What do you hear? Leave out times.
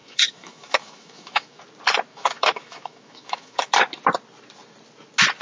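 Close-up eating sounds of shellfish: sharp clicks and cracks of shells being worked open, with chewing and smacking, in scattered bursts with silent gaps between.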